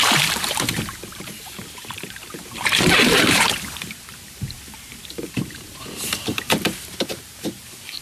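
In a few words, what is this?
fish splash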